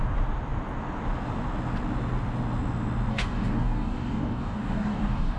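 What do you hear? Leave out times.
Specialized Epic mountain bike rolling along asphalt: steady tyre and wind noise on the bike-mounted microphone.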